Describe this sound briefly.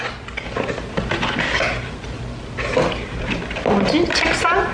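Hands opening a cardboard Playmobil advent calendar and handling the pieces inside.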